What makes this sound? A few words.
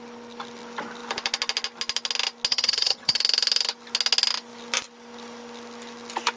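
hammer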